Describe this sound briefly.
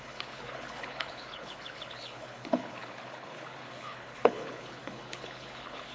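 Canoe paddling: scattered wooden knocks of paddles against a canoe hull.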